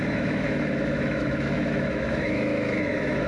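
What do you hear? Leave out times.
Honda Africa Twin's parallel-twin engine running while riding off-road, its revs rising and falling.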